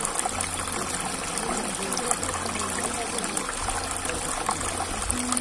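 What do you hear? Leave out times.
Shallow water trickling steadily down a flat stone channel and spilling into a still pool.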